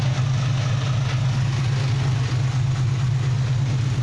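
Dump truck's diesel engine idling: a steady, unbroken low drone.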